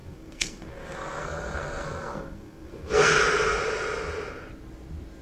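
A man breathing close to the microphone: a short click about half a second in, then a soft breath, then a louder breath out like a sigh, fading out.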